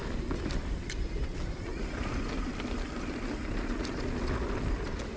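Mountain bike rolling down a dirt trail, heard from a camera on the bike or rider: a steady rumble of tyres and wind on the microphone, with a few short clicks and rattles.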